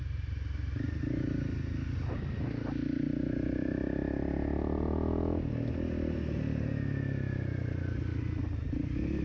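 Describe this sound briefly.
Honda CRF250L dual-sport motorcycle's single-cylinder four-stroke engine running as it is ridden.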